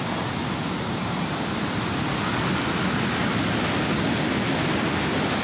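Heavy surf: big waves breaking and washing up over a muddy shore, a steady rush of water that grows a little louder about halfway through.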